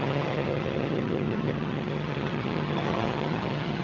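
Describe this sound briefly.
Busy road traffic: motorcycles and cars passing close by, with a steady rumble of engines and tyres.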